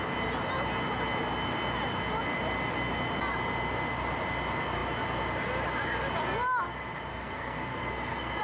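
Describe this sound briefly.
Passenger ferry's engine running steadily, a low regular throb under a constant whine, with passengers chatting in the background.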